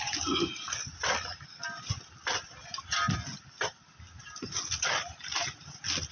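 Shovel digging into stony soil: irregular scrapes and chops of the blade, with loose earth tossed aside.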